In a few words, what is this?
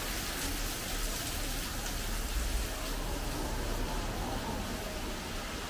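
rain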